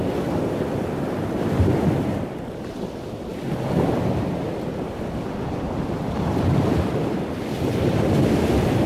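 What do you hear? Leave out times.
Ocean surf breaking on a shore, with wind.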